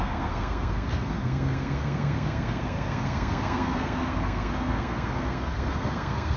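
Steady rumble of road traffic passing on the adjacent street, with wind buffeting the microphone.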